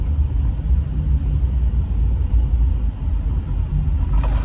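Steady low rumble of a car idling, heard from inside the closed cabin.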